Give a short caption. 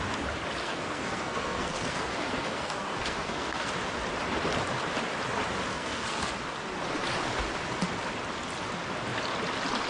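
Sea waves washing against rocks at the foot of sea cliffs: a steady rush of water with a few small splashes, heard from a kayak on the water, with some wind buffeting the microphone.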